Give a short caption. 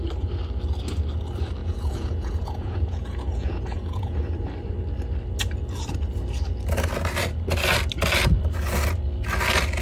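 Freezer frost crunching.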